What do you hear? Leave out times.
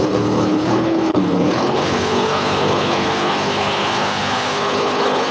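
Engine of a lifted 1971 Ford pickup mega truck at full throttle under load, hauling a pulling sled: the pitch climbs.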